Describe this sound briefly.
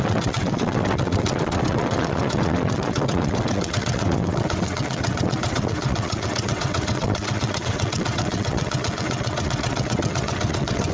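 Engine of a motorized outrigger fishing boat running steadily while the boat is underway.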